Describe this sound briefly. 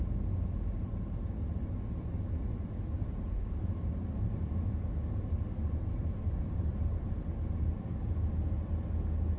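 Steady road and engine noise inside a moving car's cabin at road speed: an even low rumble of tyres and engine.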